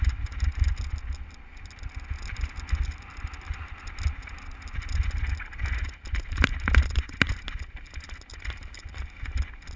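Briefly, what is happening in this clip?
Mountain bike ridden fast over a dry, loose trail of pebbles on sand: wind buffeting the microphone with a low rumble, tyres crunching over gravel and the bike rattling over bumps.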